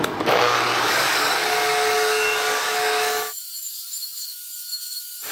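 Angle grinder with a cut-and-grind disc grinding into a steel weld seam, a steady whine with a hissing edge, gouging the seam to dig out a line of incomplete fusion. For about two seconds in the middle the body of the sound drops out abruptly, leaving only a thin hiss, before it returns.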